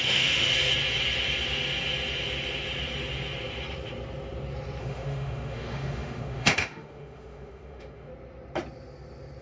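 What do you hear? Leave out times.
Train-car toilet flushing: a click.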